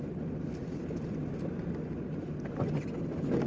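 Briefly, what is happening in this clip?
Car engine and tyre noise from inside the cabin while driving steadily along a narrow paved road, an even low rumble with a few faint ticks.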